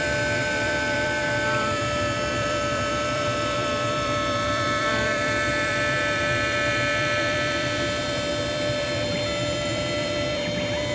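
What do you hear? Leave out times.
CNC machine's spindle and end mill cutting a pocket through a metal plate.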